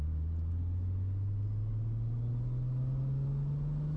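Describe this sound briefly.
Porsche 911 Turbo's flat-six engine accelerating hard through the gears.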